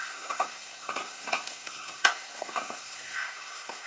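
Sliced onions and tomatoes sizzling in oil in a black kadai while a wooden spatula stirs and scrapes them, with scattered clicks of the spatula against the pan and one sharper knock a little past halfway.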